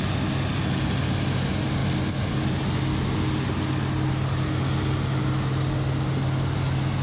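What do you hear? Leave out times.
Case International 1660 Axial-Flow combine running steadily while shelling corn: a constant low engine drone.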